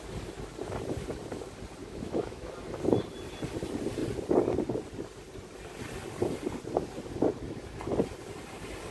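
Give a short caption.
Wind buffeting the microphone in irregular gusts over the steady low rumble of a large passenger ship underway, heard from its open deck.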